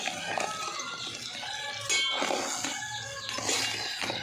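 Metal ladle stirring crab pieces in a steel pot, scraping and clinking against the pot's side several times, the sharpest clinks a little over one and a half seconds in.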